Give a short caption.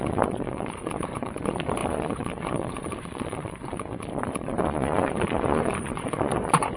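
Continuous crunching and rustling of fast movement over dry leaves on a dirt trail, full of small clicks and knocks, with wind buffeting the microphone.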